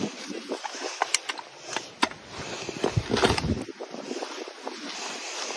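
A digging spade cutting through pasture turf and soil to free a plug, a faint rustling scrape with a few short knocks.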